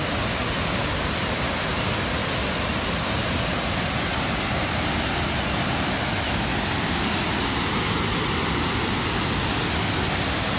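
Nugget Falls, a tall waterfall pouring down a rock face onto boulders, heard close by as a loud, steady rushing of water.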